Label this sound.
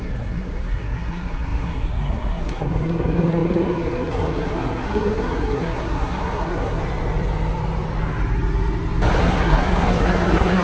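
car exhaust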